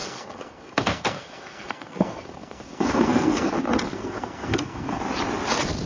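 Snowboard scraping and sliding over packed snow and a rail, with several sharp clacks of the board striking the rail and landing. The rushing scrape grows louder about halfway through.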